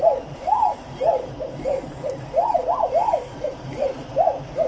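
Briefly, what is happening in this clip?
Stepper motors of a vertical plotter laser engraver whining as they drive the head through short moves.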